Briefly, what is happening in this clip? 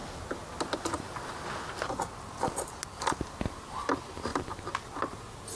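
Aviation tin snips cutting through the grid of a plastic crate: a run of irregular sharp snaps and clicks.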